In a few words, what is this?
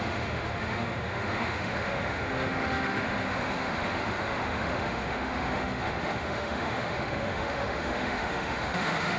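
truck engine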